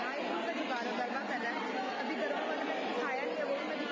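Many people chattering at once: a steady hubbub of overlapping voices.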